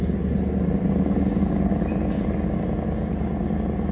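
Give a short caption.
Twin 800 hp Scania V8 diesel engines of a river passenger launch running under way, a steady low drone that grows slowly fainter as the boat pulls away.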